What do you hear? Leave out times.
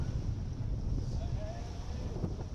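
Wind buffeting the microphone as a steady low rumble, over small waves washing onto a sandy shore.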